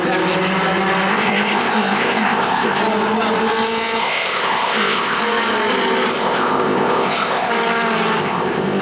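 A pack of Outlaw Mini stock cars racing together, many engines running at high revs at once, their pitches rising and falling as the cars go through the turns and down the straights.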